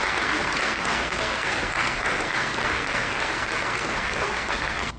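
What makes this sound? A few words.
crowd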